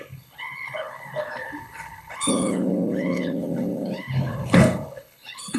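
Newborn kittens mewing with short, thin, high-pitched cries, with one longer, lower cry in the middle. A single sharp thump about four and a half seconds in is the loudest sound.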